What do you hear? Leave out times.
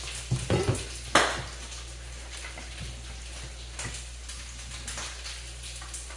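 Bacon frying in a skillet: a steady sizzle with scattered small crackles and pops. A sharp knock.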